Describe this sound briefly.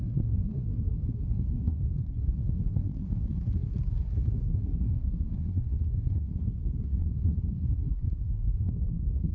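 Harley-Davidson V-twin motorcycle being ridden, its engine running steadily.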